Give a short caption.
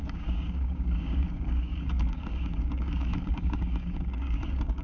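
Mountain bike ridden over a bumpy, leaf-covered dirt trail, heard through a handlebar-mounted camera: a steady low rumble of vibration with frequent small clicks and rattles from the bike and the mount.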